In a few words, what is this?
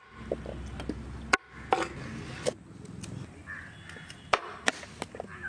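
knife chopping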